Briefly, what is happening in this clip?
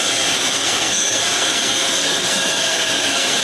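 A 2007 Hyundai-Kia SKT-21LMS CNC lathe machining the face of a large disc-shaped workpiece turning in its chuck, with a steady whirring, hissing machining noise.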